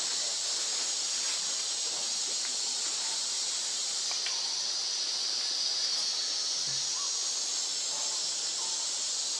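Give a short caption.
A steady, high-pitched chorus of forest insects, its pitch band shifting up and down a few times, with faint scattered ticks and faint distant voices underneath.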